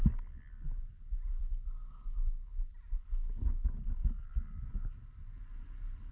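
Rumbling and knocking of a body-worn action camera as the rider moves and works his motocross gloves onto his hands, with uneven low thumps throughout.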